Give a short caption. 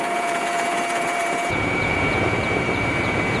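Steady engine whine with a few held high tones.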